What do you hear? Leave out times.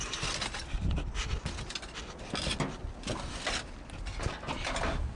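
Footsteps crossing a tiled roof.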